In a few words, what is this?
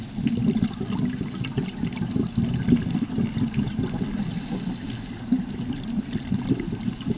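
water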